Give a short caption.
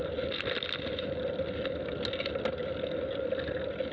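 Steady travel noise from a camera moving along a paved road: a constant hum under wind and road rumble, with a few small ticks and knocks.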